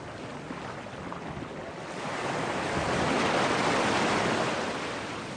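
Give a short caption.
Small waves breaking and washing up over the sand at the water's edge, swelling and drawing back.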